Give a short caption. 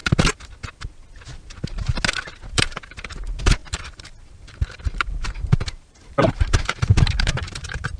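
Outemu Red mechanical switches being pulled out of a hot-swap keyboard plate with a plastic switch puller. Irregular sharp clicks and snaps sound as the switches pop free, with knocks as they drop onto the desk.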